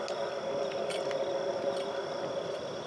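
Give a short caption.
Distant rocket noise from the Atlas V's RD-180 booster engine reaching the viewing site.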